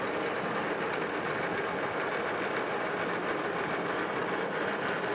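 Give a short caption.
Steady mechanical whirring of a cable-ride carriage's trolley wheels running along its steel cable, unbroken throughout.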